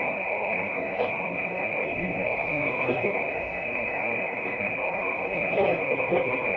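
Receiver audio from an HF amateur radio transceiver in USB on the 12 m band with nobody transmitting: steady band-noise hiss with a steady high-pitched tone through it. The S-meter has dropped, so the station on frequency has stopped talking and only the noise is heard.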